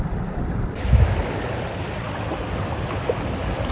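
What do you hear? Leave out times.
Creek water rushing over rocks as a steady, even hiss.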